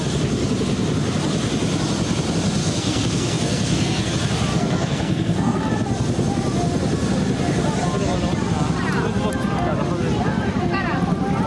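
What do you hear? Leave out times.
A steady low engine drone under the chatter of a crowd.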